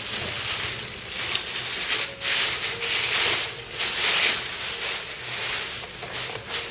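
Clear plastic wrapping crinkling and rustling irregularly as a viscometer head is pulled out of its bag and unwrapped.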